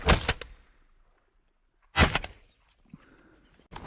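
Two shotgun shots about two seconds apart, fired at game birds that have just flushed.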